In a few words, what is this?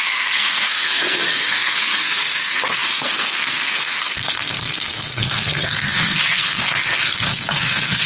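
frying steak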